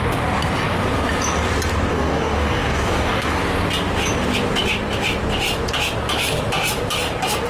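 Metal utensils clinking, a quick run of sharp clinks several times a second from about halfway, over a steady low rumble of street-stall background noise.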